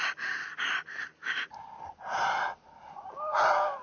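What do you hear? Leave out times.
A group of animals yipping and howling.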